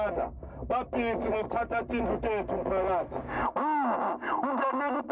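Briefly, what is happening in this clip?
A man calling out in a local language into a microphone, amplified through a vehicle-mounted loudhailer, with a radio-like quality.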